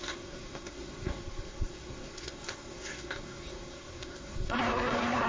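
A few faint ticks over quiet room tone, then near the end a drill press motor running with a steady hum cuts in abruptly.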